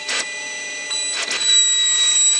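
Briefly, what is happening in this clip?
Woodworking power tools running and cutting wood.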